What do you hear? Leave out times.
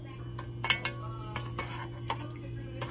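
Metal spoon stirring liquid in a pot, clinking against the pot several times.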